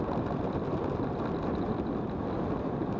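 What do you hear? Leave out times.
Steady rush of wind over the microphone of a bicycle-mounted camera on a fast road-bike descent.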